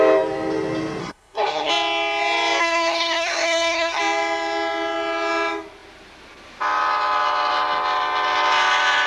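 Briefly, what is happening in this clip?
Nathan chime air horns on Long Island Rail Road cab cars, heard as a string of separate horn blasts cut together: a Nathan K5LA five-chime horn first.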